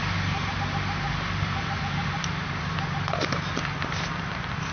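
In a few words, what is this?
spice jar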